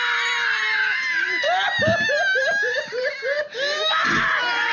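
A man laughing hard: high squealing at first, then a quick run of breathy 'ha' pulses, about five a second.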